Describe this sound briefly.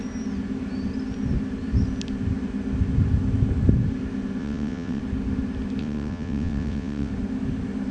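A steady low mechanical hum.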